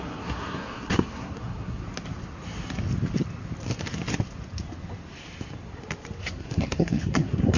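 American Staffordshire terrier tearing at a mattress: the fabric cover ripping and the padding crackling in fits and starts, with many sharp clicks, and the metal leash clip and collar jingling.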